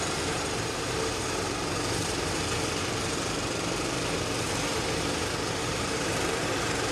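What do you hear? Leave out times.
Several jackhammers hammering at once on an elevated parking structure under repair, a loud, continuous overlapping rattle with no pauses.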